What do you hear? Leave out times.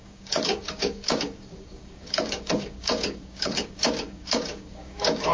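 Geese pecking at a push lawn mower's engine and controls.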